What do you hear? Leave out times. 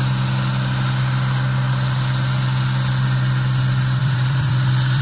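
Sperry New Holland rice combine harvester's engine running at a steady drone while it harvests, unchanging in pitch and level.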